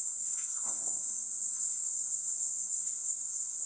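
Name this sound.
insects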